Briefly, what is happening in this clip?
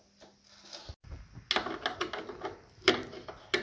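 Metal clinks and knocks of an adjustable wrench working a nut on a bolt against a wooden bench.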